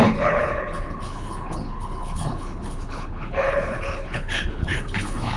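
Dogs panting during rough play, with thin whines now and then and a brief louder vocal burst right at the start.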